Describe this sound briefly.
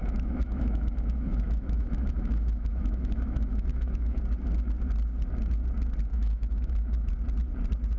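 Steady low wind rumble on a bicycle-mounted camera's microphone, mixed with the noise of tyres rolling over a gravel path.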